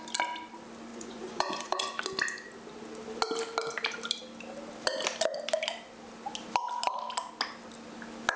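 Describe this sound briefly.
Fork oil glugging out of a plastic bottle into a motorcycle fork tube, each gulp of air into the bottle making a short gurgle. Under it, a hollow tone rises steadily in pitch as the tube fills.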